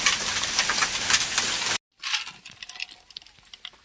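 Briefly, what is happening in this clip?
Hailstorm: a dense hiss of rain with many sharp clicks of hailstones striking the ground.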